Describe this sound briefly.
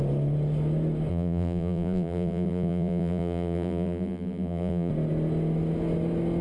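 Race car engine under hard load, heard from inside the stripped, roll-caged cabin.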